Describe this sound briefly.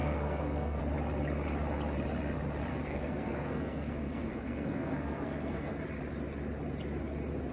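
A motorboat's engine runs steadily with a low hum that slowly fades away over the clip.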